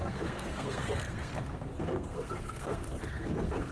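Wind rumbling on the microphone over water lapping against a small fishing boat, with scattered light knocks.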